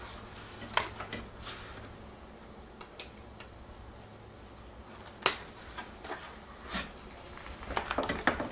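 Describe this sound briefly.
Hard plastic parts of a dishwasher control panel and door clicking, tapping and rattling as they are handled and fitted together by hand.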